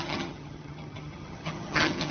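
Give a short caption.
New Holland backhoe loader's diesel engine running steadily, its note swelling and easing as the backhoe works. Several short rushes of scraping noise come as the bucket digs into and scoops sandy soil.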